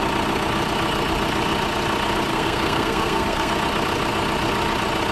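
Tata Safari engine idling steadily, with its alternator charging. It runs smoothly, with no grinding from the newly replaced alternator clutch pulley.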